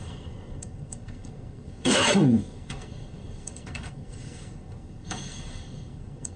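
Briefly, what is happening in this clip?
Scattered light clicks of a computer keyboard and mouse as a list of names is edited.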